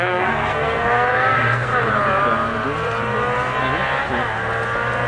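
Rally car engine revving hard under acceleration. Its pitch shoots up at the start, then keeps climbing with dips at gear changes about one and a half and three and a half seconds in.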